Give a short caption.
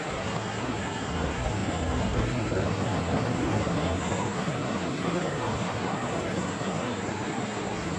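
Steady rushing outdoor background noise, with a faint steady high tone and a few faint short chirps.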